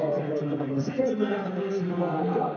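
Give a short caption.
A man's voice speaking continuously; nothing else stands out.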